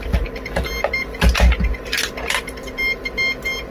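Cheap DT-1130 electromagnetic radiation detector's alarm beeper sounding a rapid series of short, high beeps from about three seconds in, as it registers a field near a wire. Before that, a few sharp clicks and knocks as the plastic meter is handled.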